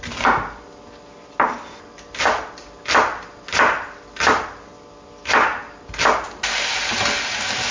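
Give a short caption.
A dozen or so knife strokes chopping vegetables on a cutting board.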